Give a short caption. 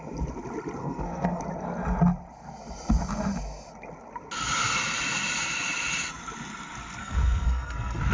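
Scuba diver breathing through a regulator underwater.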